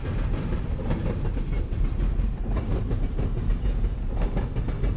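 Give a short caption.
Double-stack intermodal container train rolling past: the steel wheels of the loaded well cars rumble steadily and clatter over the track diamonds in a constant run of sharp, irregular clacks.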